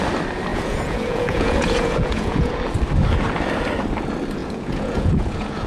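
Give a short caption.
Mountain bike rolling over a rough trail: steady tyre and rolling noise with frequent knocks and rattles from bumps.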